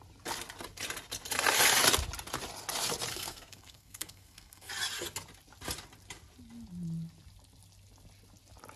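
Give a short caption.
Aluminium foil crinkling as it is peeled off a cooking pot, in several rustling bursts.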